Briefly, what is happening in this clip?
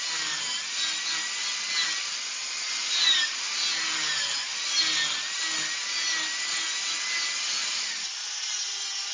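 Angle grinder with an abrasive disc grinding into a wooden turning on a lathe: a steady motor whine under a rough hiss that rises and falls as the disc bites into the wood.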